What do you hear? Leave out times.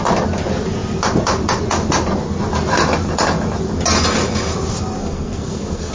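A metal ladle clinking and knocking against a steel pan as curry is stirred and tossed over a gas burner, in quick runs of clinks with single knocks later, over a steady low kitchen hum.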